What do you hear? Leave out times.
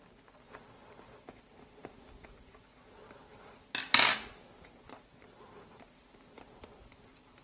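Hands working sugar paste against a wooden cake board: faint scattered taps and clicks.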